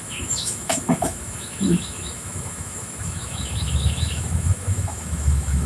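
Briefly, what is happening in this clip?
Mostly quiet: a person chewing a peanut butter cup with mouth closed, soft and low.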